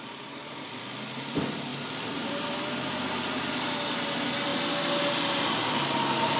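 International WorkStar garbage truck's diesel engine running as the truck pulls off and drives closer, growing steadily louder, with a single clunk about one and a half seconds in.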